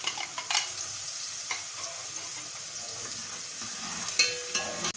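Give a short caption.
Freshly added chopped onions sizzling in hot oil in an aluminium pot, a loud hiss that slowly eases off. A metal spoon stirs them, clinking against the pot now and then.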